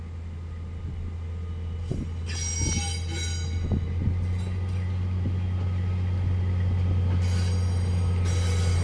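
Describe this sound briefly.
SNCF Y 8000-class diesel shunting locomotive running at low speed and growing louder as it draws close, hauling a dead electric locomotive.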